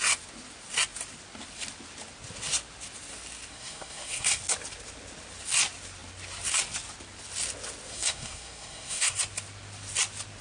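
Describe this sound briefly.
Thin abrasive scouring pads being torn apart by hand into small bits.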